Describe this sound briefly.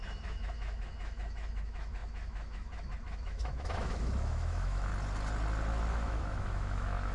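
Cessna 172's piston engine and propeller heard from inside the cabin, idling with an even pulsing beat.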